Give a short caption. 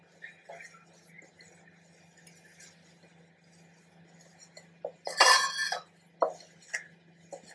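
Hands rubbing flour and melted butter together in a ceramic bowl.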